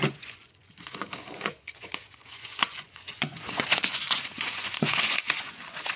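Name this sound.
bubble wrap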